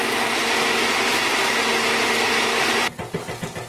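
Countertop jug blender running steadily, pureeing red bell peppers, then stopping abruptly about three seconds in. A quieter, rapid crackling follows.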